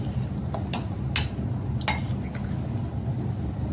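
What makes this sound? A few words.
spoon and bowl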